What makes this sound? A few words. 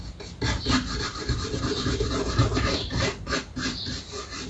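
paintbrush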